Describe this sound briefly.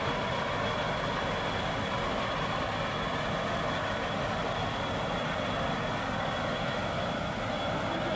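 High-speed catamaran ferry's engines running.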